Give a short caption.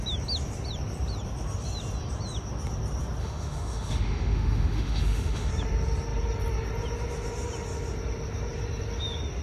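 Baby chick peeping in short, high cheeps scattered throughout, over a steady high insect-like drone and low wind rumble.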